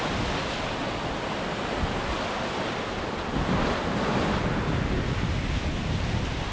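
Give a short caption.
Surf washing against jetty rocks, with wind buffeting the microphone.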